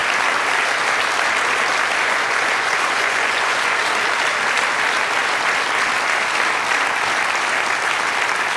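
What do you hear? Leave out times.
A large crowd clapping steadily, a dense, even applause that holds at one level throughout.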